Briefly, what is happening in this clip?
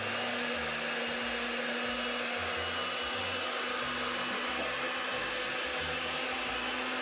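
Countertop blender running steadily, its motor noise carrying a thin steady whine as it purées a watery green smoothie until smooth.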